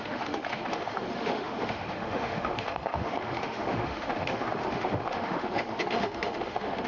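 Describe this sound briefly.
Pedal go-kart rolling over gravel: a steady crunching rattle of small clicks from the tyres and the kart's frame.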